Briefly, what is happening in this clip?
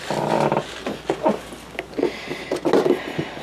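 Rustling and scattered light clicks of small items being handled at a tabletop.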